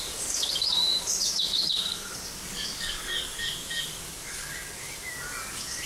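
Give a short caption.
Wild songbirds singing.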